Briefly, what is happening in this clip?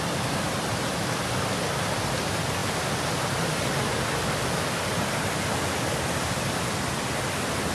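Fast river water rushing over rocks in rapids and small cascades: a steady, even rushing.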